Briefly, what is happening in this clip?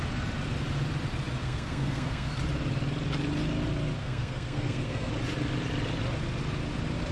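Road traffic: a steady motor-vehicle engine hum.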